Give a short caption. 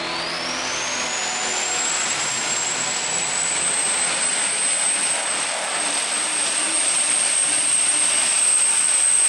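Super stock diesel Chevrolet pickup at full power pulling a weight-transfer sled, the engine a loud continuous roar under a high turbocharger whistle.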